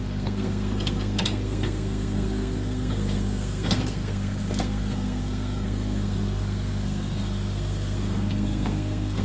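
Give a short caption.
LiuGong hydraulic excavator's diesel engine running steadily as the boom, arm and bucket are worked.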